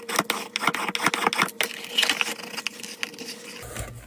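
Bone folder rubbing and pressing a glued paper strip onto a canvas-covered folio spine: faint scratching strokes with many small clicks and taps, the sharpest a little past halfway.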